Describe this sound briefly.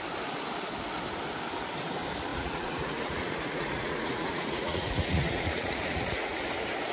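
Small mountain stream cascading over rocks: a steady rush of water that starts and cuts off abruptly.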